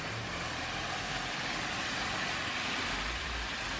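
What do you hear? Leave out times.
City buses driving past on a wet road.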